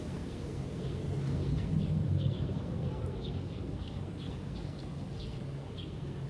Fanshucuo, Shuilin Township - Distant fighter sound
Small village, the sound of birds, Distant fighter sound
Zoom H2n MS +XY